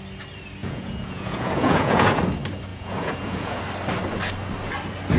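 Plastic kayak hull scraping and sliding over a pickup's tailgate and bed, swelling about two seconds in, with a few light knocks.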